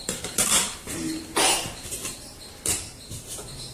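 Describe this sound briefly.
Hard plastic stacking rings clicking and knocking as a toddler picks them up and puts them down, a handful of light, irregularly spaced clacks.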